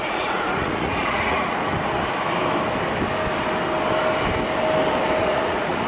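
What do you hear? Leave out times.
Airliner jet engines running, heard from inside the cabin: a steady rumble with a faint steady whine.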